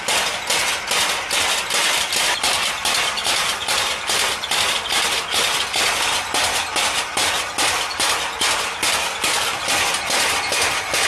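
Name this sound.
power hammer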